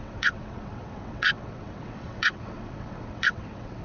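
A clock ticking steadily once a second, four sharp ticks, over a faint room hiss.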